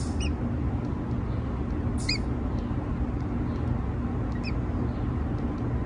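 A few short, high bird peeps, four in all and each lasting only a moment, over a steady low hum.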